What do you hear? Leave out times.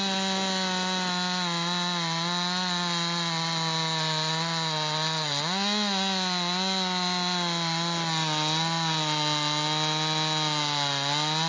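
Stihl MS 362 C-M two-stroke chainsaw cutting through a log at full throttle, its engine pitch held high and steady under load.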